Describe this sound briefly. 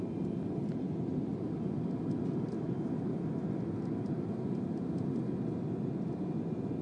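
Steady roar of jet engines and rushing air heard inside an airliner cabin as it descends on approach, with a faint, high, steady whine above it.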